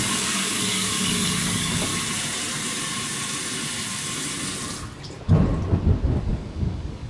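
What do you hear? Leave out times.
Bathroom sink tap running at full flow.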